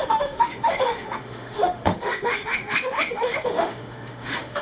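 A toddler laughing hard in a run of short, high-pitched bursts, several a second, with two dull thumps, one about two seconds in and one near the end.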